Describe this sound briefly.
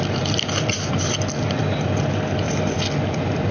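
Close-up eating sounds of a man chewing crispy fried red tilapia taken with his fingers, with scattered small crackles and clicks.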